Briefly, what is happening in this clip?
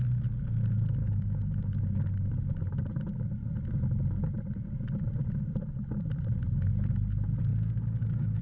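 ATV engine running as the quad rides along a dirt trail, its pitch rising and falling several times as the throttle is worked.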